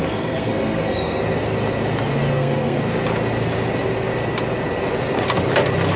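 Hand tools clinking a few times on metal in a car's engine bay, the sharpest clink a little after five and a half seconds in, over a steady low rumble.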